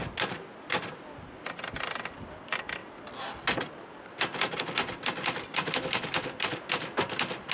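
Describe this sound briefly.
Portable manual typewriter, keys clacking as a poem is typed.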